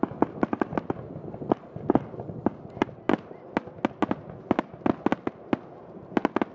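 Aerial firework shells bursting in a rapid, irregular series of sharp bangs, thinning out over the second half with the last bang shortly before the end.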